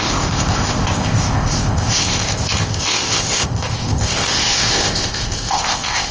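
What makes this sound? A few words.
plastic tube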